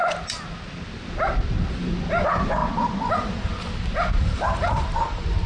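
A dog barking in short calls, coming in clusters of two to four a few times over, above a low steady hum.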